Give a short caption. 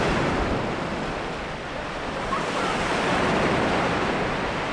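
Sea waves breaking and washing up a stony shore. The surf rises and falls in several swells.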